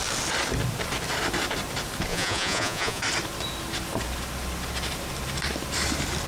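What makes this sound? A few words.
paper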